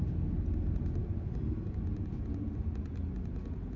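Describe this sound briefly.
City bus under way, heard from inside: a steady engine and road rumble.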